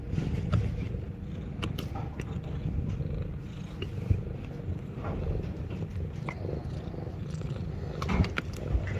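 Himalayan Persian cat purring faintly, a low rumble, with scattered small clicks and scratches of a metal-toothed comb being drawn through its fur.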